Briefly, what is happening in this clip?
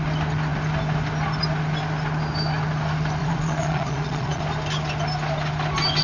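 Dump truck's diesel engine running at raised revs to drive the tipper hoist as the body lifts and the load of dirt slides out.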